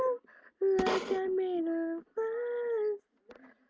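A girl singing unaccompanied: a held note ends just after the start, then two short sung phrases follow, with a short breathy hiss about a second in.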